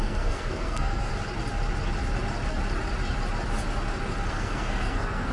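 City street traffic: a steady low rumble of passing motor vehicles.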